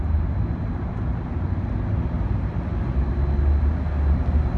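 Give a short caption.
Road traffic with city buses and cars passing.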